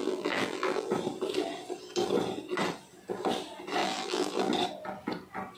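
Metal spoon stirring sugar syrup in a stainless-steel saucepan, giving faint, irregular clinks and scrapes against the pan. The clinks stop about five seconds in.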